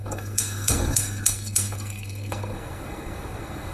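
Thin liquid poured from a glass bottle into a pan, with about five sharp drips or splashes in the first two seconds, then fading to a faint hiss.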